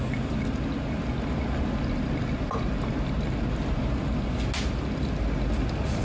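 Thin stream of hot water from a drip kettle pouring onto coffee grounds in a pour-over dripper, then stopping, over a low steady background hum. Two short clicks, the first and louder about two and a half seconds in, the second about two seconds later.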